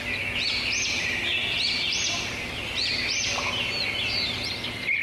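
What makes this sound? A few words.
budgerigar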